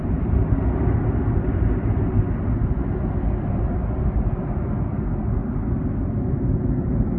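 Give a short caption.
Distant airliner's engines on its takeoff roll on a wet runway, a steady rumble with no clear pitch.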